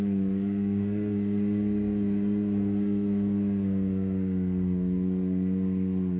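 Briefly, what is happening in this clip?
Off-road vehicle's engine running while riding along a dirt trail.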